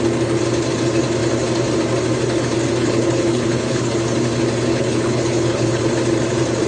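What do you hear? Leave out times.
Small metal lathe running steadily with a constant hum while a workpiece is turned down to size.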